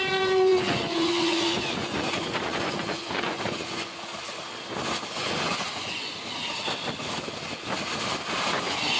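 An Indian Railways electric local train sounds its horn with one loud held note, which steps slightly lower about half a second in and dies away soon after. Then come the rumble and clatter of its wheels over the rail joints as the coaches run past at speed, until the sound cuts off just before the end.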